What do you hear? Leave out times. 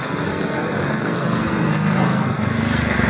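Road traffic with a motorcycle's small engine running close by.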